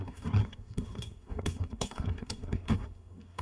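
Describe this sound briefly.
Camera handling noise as the camera is picked up and carried.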